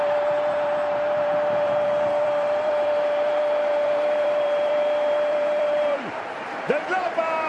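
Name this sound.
commentator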